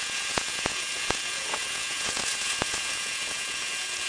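Stick (arc) welding on a steel car rim: the steady frying crackle of the electrode arc, with a few sharp pops in the first three seconds.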